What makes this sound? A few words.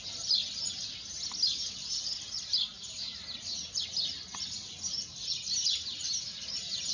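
sparrow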